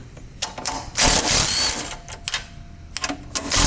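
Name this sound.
cordless driver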